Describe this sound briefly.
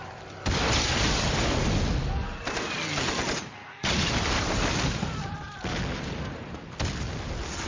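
Bomb explosions in a film air-raid sequence.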